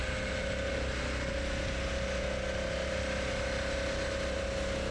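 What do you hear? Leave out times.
Motorcycle engine running on the road, its pitch stepping up and down with throttle and gear changes, over a steady rush of wind noise.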